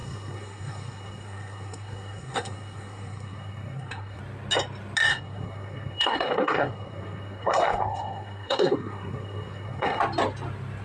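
Metal spoon and stainless steel bowls clinking and knocking in scattered strikes, one ringing briefly about two-thirds of the way in, over a steady low hum.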